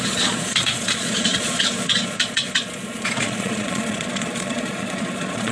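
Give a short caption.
Metal spatula scraping and tapping against a steel wok while egg and seasoning sizzle in hot oil during stir-frying.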